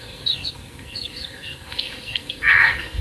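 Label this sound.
chicken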